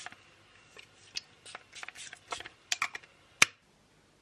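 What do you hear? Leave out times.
Close-up handling of a plastic spray bottle: irregular sharp clicks and taps from its cap and pump, with a few short spritzes of mist.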